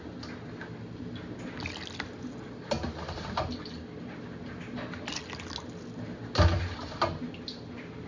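Chicken broth being ladled from a pot into a plastic container: liquid dripping and splashing, with a few sharp knocks, the loudest about six and a half seconds in.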